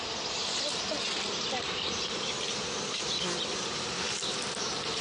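Honeybees buzzing steadily around the entrance of a wooden hive, where a cluster of bees hangs from the landing board.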